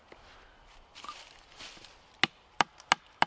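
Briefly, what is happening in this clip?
Wooden baton striking the spine of a knife laid across a stick, batoning the blade into the wood.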